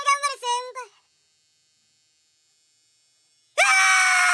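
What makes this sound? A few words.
human voice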